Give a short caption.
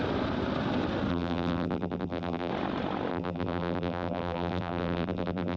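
Gunfire from AH-1Z Viper attack helicopters over a target range.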